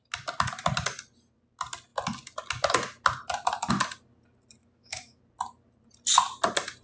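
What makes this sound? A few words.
typing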